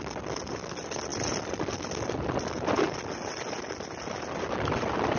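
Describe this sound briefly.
Strong wind from a tornado touching down close by, rushing steadily and buffeting the phone's microphone.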